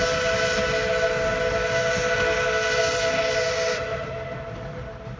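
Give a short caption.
Steam locomotive whistle held in one long steady blast, sounding several notes at once over a hiss.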